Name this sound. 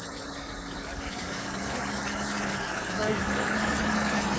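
vehicle engine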